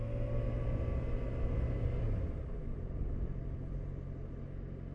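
Motorcycle engine running while riding, with wind and road noise; about two seconds in the engine note drops and the sound gets quieter, then it runs on steadily.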